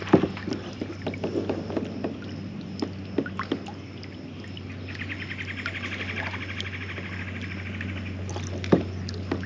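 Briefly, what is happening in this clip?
Kayak paddle strokes: the blades of a double-bladed paddle dipping and pulling through calm water, with water dripping and trickling off the blades between strokes, over a steady low hum.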